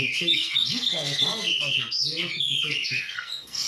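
Chopi blackbirds (pássaro-preto) calling in a rapid, continuous string of sliding high notes while the aggressive male chases the female.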